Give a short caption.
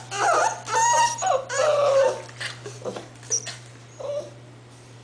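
English Bull Terrier puppies whimpering and yipping, many short whines in quick succession.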